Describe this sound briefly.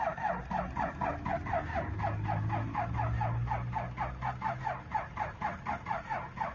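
Cummins 6BT inline-six diesel being cranked on its electric starter motor. The starter runs in a fast, even pulsing beat as each cylinder comes up on compression, cuts in suddenly and is released after nearly half a minute, and the engine never fires. The hard starting is blamed on a faulty feed pump and vacuum that let the injection pump drain of diesel.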